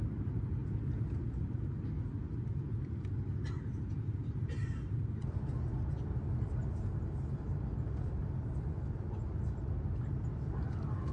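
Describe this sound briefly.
Airbus A350-900 cabin noise during descent, heard from an economy window seat behind the wing: a steady low rumble of the Rolls-Royce Trent XWB engines and airflow.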